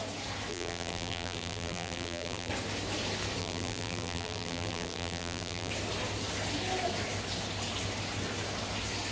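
Steady rush of moving water from an aquarium's tank circulation, over a low steady hum.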